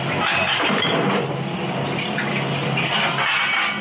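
Kitchen clatter: dishes and utensils clinking, loudest about a second in and again around three seconds in, over the steady low hum of kitchen equipment.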